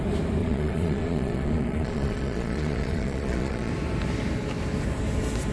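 Steady low rumble of outdoor city ambience with no distinct events.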